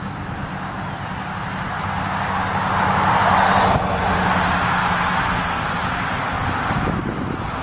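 A passing vehicle: steady rushing noise with a low hum. It swells to its loudest about three and a half seconds in, drops off suddenly, then builds again near the end.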